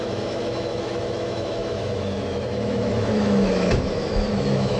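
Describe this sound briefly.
DeWalt jobsite table saw running steadily, bevel-ripping a long strip of UHMW plastic.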